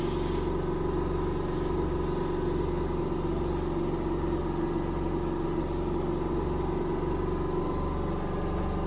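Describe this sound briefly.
Electric commuter train standing at a platform, its onboard equipment humming steadily, with a slow, even throb underneath.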